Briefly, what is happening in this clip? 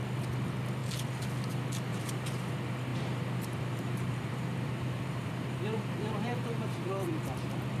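A steady low machine hum throughout, with faint snips of hair-cutting scissors.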